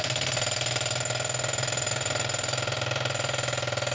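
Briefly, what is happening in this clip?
Milwaukee MX Fuel cordless breaker, a battery-powered jackhammer, hammering into concrete slabs with rapid, steady blows.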